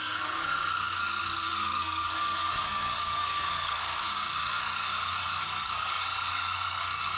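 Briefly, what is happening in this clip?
Cordless DeWalt reciprocating saw cutting through a steel bracket under the truck, its motor whine and the blade rasping through the metal running steadily.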